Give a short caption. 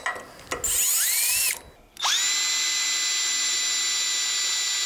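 Cordless drill boring holes in a steel trailer frame.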